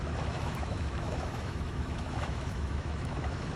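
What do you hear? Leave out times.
Shallow stream water running, with wind buffeting the microphone.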